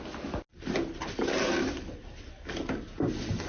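Rustling and knocking of things being handled indoors, with a sharp knock about two and a half seconds in and a brief cut to silence just under half a second in.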